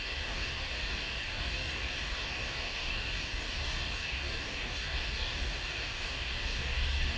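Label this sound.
dam spillway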